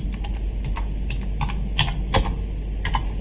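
Typing on a computer keyboard: a run of light, irregular clicks.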